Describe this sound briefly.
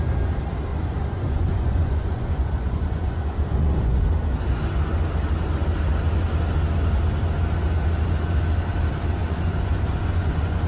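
Diesel engine and road noise of an air-conditioned sleeper coach cruising on a highway, heard from inside the cab: a steady, heavy low rumble under a hiss of tyres and wind.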